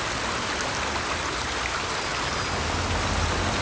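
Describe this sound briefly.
Steady rush of falling and splashing water.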